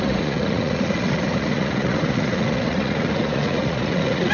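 Small outboard motor running steadily, pushing a small sailboat along at slow speed.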